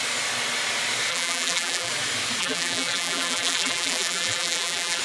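Dyson Airwrap hair styler with its curling barrel attached, running and blowing a steady rush of air while it curls a section of hair.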